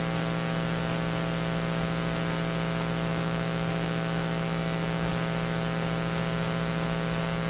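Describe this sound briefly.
Steady electrical mains hum with a hiss beneath it.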